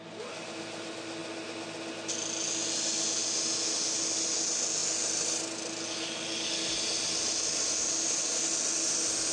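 GIB BDS-610 belt-and-disc sander running with a steady motor hum. About two seconds in, a wooden strip is pressed against its abrasive disc, and a loud, steady hiss of sanding wood rises over the hum.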